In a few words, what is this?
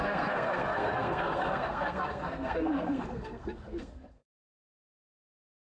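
laughter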